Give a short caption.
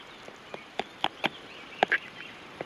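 A knife blade clicking and scraping against the inside of a metal food tin while meat is scooped out.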